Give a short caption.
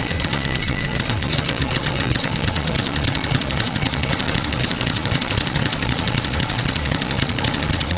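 A speed bag punched nonstop, rattling off its rebound board in a fast, unbroken drumming rhythm.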